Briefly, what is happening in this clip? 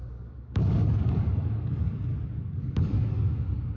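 Basketball bouncing on a hardwood gym floor.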